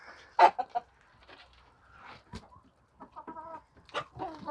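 Hens clucking in short separate calls: one loud call about half a second in, then a quicker run of clucks in the last couple of seconds.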